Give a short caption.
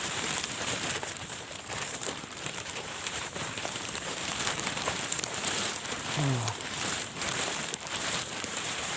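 Footsteps swishing and rustling through wet grass and weeds, over a steady hiss of rain.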